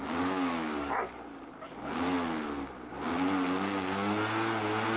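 Corded electric lawnmower motor switched on in short bursts, its whine rising and falling each time, then held running longer near the end.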